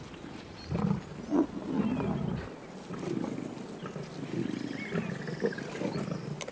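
Male lions growling over a freshly killed buffalo calf, a run of low, rough growls that is loudest between a half and two and a half seconds in and then comes in shorter, irregular bouts.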